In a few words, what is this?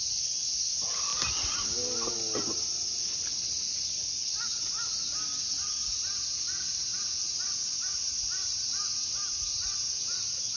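bird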